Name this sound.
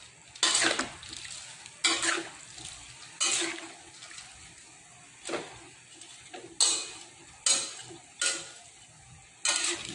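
wok and spatula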